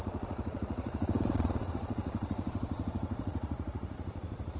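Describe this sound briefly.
Enduro motorcycle engine idling with an even, fast beat.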